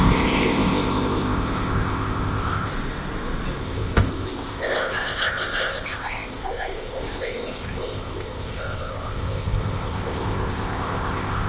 In the tribal main street, Many people go back to the tribe for consecutive holidays, Paiwan people
Taitung County, Taiwan, 5 April, 19:27